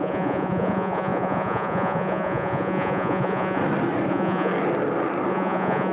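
Jet fighter's engines heard from the ground during an aerobatic display, a steady rushing noise that holds an even level.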